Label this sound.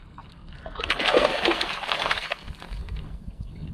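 fish splashing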